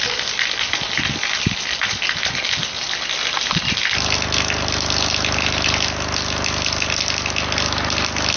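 Water gushing and splashing with many small crackles. About three and a half seconds in, a steady mechanical hum with several pitches joins it, and near the end the sound cuts abruptly to a different steady hum.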